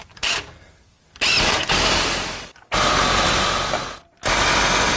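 Cordless power driver running a socket in several bursts, a short one about half a second in, then three longer runs of a second or more, as it tightens the bolt of the exhaust tailpipe's hanger clamp.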